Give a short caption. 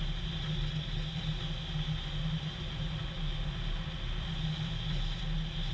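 Engine and road noise of a vehicle driving steadily along: a constant low drone with a steady high hiss over it.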